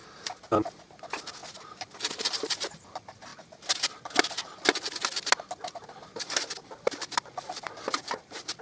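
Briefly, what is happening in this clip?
Orange rind rubbed over the fine side of a metal box grater: a run of short, scratchy rasping strokes, with the odd click of metal against the glass bowl.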